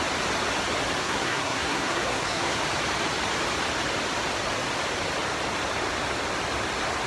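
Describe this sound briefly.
Bousra Waterfall's water falling and rushing over rocks: a steady, even roar of white water with no break.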